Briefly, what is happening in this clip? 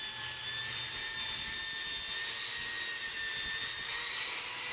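Corded electric drill spinning a round bristle brush, its motor giving a steady high whine that wavers slightly in pitch as the brush is pressed against the ceramic washbasin and the metal tap, with the hiss of the bristles scrubbing.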